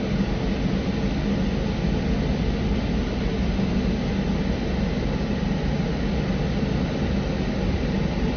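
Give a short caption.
Steady rushing roar of an automatic car wash's drying blowers, heard from inside a waiting car.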